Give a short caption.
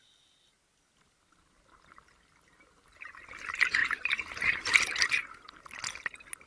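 Scuba diver exhaling through a regulator, heard underwater.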